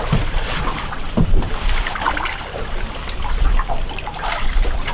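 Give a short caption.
Water trickling and lapping against a boat hull.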